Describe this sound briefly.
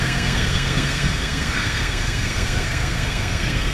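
A small taxi's engine running and road noise, heard from inside the cabin while driving, as a steady low hum.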